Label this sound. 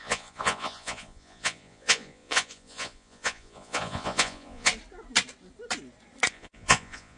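knocking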